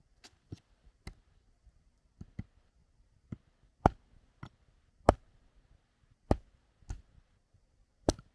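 Hatchet chopping firewood into kindling: about a dozen sharp wooden knocks, roughly one a second, striking harder from about three seconds in.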